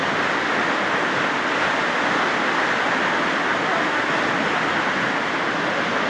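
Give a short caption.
Water rushing and churning along the hull of a moving boat: a steady, loud hiss of foam and spray.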